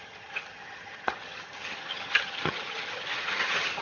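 Clear plastic bag crinkling and rustling as a tripod is slid out of it, getting louder in the second half, with a few light clicks and knocks from the tripod.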